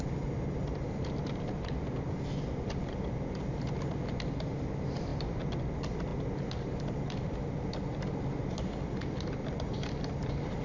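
Typing on a computer keyboard: irregular keystrokes at an uneven pace, over a steady low hum.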